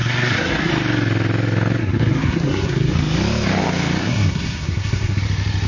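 Adventure motorcycle engine revved up and down several times as the bike is worked through rough off-road ground, then settling to a steady idle about four and a half seconds in.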